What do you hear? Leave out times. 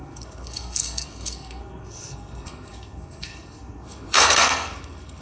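Metal parts of a spring-loaded swivel arm stand clicking and knocking together as it is handled and its screw table clamp is fitted on. There are several sharp metallic clinks.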